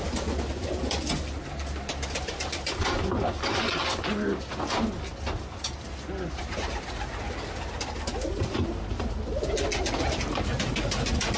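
Domestic pigeons cooing in a loft, with scattered clicks and a louder rustle about three seconds in.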